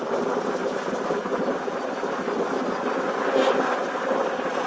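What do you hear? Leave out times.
Steady buzzing hum of a honey bee swarm as thousands of bees crawl and fly around the hive entrance.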